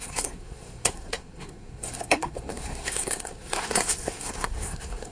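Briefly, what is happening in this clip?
Scissors snipping at the plastic shrink-wrap on a small cardboard box, with the thin film crinkling and tearing as it is cut and peeled away, among irregular small clicks and rustles of handling.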